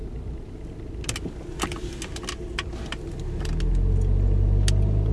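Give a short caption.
Car engine and road noise heard from inside the cabin while driving slowly, with scattered small clicks and rattles.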